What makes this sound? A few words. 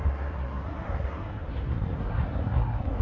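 outdoor ambience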